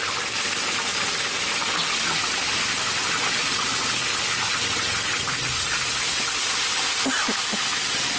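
Hot oil in a large kadai sizzling steadily as masala-coated fish pieces deep-fry.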